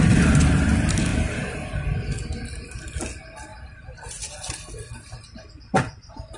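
Rustling and light clicks from the handling of a cardboard parcel and its plastic-wrapped contents, with one sharp click about six seconds in. A low rumble fades out over the first two seconds.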